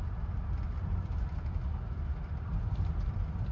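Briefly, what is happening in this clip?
The 1979 Lincoln Mark V's V8 engine and its tyres on pavement, heard inside the cabin while the car is being driven.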